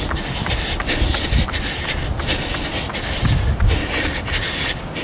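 Footsteps at a steady quick pace, about three a second, with wind buffeting the microphone in low rumbling gusts.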